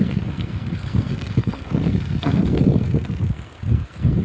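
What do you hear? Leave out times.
Wind buffeting the microphone while riding a bicycle along a road, rising and falling in irregular low gusts, with a few faint clicks from the bike.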